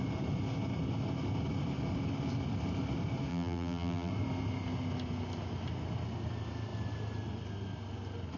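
Motorcycle engine running while riding along, a steady low rumble whose higher hum drops away about five and a half seconds in, leaving a lower note.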